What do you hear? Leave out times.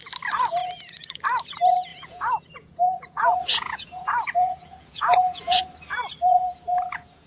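Marsh birds calling in a fast, even series.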